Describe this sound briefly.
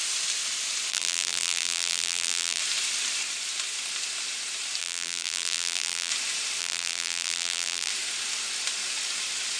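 Cut green beans sizzling in hot coconut oil as they are dropped into the pan by hand, a steady frying hiss.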